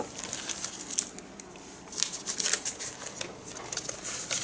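Light, irregular scratching and rustling from hands working a paintbrush and handling painting materials, in short strokes that grow busier about two seconds in.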